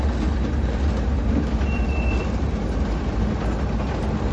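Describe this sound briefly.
Union Pacific Big Boy No. 4014 steam train rolling across a wooden trestle overhead: a steady, loud, low rumble of wheels on the bridge.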